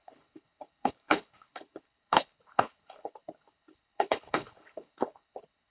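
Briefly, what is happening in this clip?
A plastic spoon stirs chopped banana, apple, kiwi and pineapple in orange juice inside a plastic food container.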